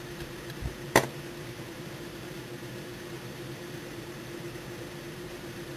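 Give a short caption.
Steady mechanical hum with a constant low tone, like a room fan.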